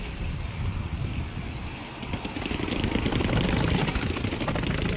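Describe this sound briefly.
A mountain bike clattering down a flight of outdoor stairs: tyres thumping on the steps and the chain and frame rattling fast, over steady rushing wind noise on the camera microphone.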